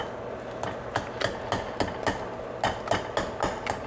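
Utensil knocking and scraping against a metal pot about three times a second, unevenly, while boiled potatoes are broken up for mashing; each knock rings briefly.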